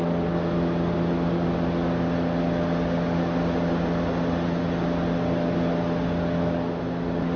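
Steady mechanical hum: a constant low droning note with overtones under an even rushing noise, from a machine running in the shop.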